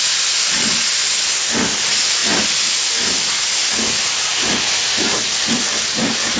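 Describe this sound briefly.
Double-headed steam train starting away, with Somerset & Dorset 7F 2-8-0 No. 53809 at the camera.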